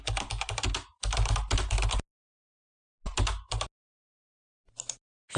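Computer keyboard typing: two quick runs of keystrokes, then a short burst of a few more keys, then two faint clicks.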